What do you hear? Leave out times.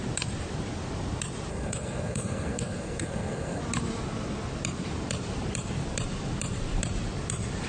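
A 3 lb steel sledge striking a 12-inch steel tent stake again and again, driving it into hard, compacted dirt.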